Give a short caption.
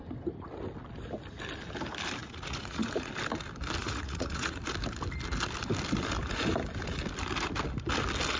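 Water lapping and splashing against a small boat's hull.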